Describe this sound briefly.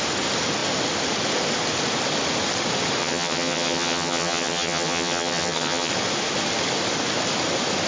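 River water flowing with a steady, even rush.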